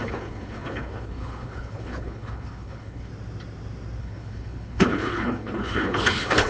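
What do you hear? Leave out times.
Old John Deere tractor engine idling steadily.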